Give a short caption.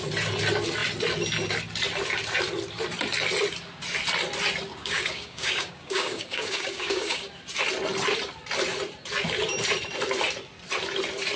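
Cow being milked by hand into a steel bucket: jets of milk squirting from the teats into the milk already in the bucket, in a steady rhythm of squirts.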